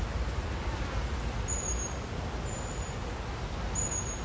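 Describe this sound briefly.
Woodland ambience.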